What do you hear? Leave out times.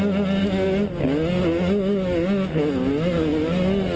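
Yamaha YZ125's single-cylinder two-stroke engine racing flat out on a motocross track, revving hard and falling off again and again, its pitch rising and dropping constantly as the rider works the throttle and gears.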